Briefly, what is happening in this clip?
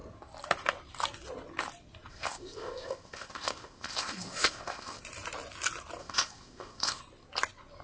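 A person chewing luchi (puffed fried bread) with chana curry close to the microphone, with quiet, irregular mouth clicks all through.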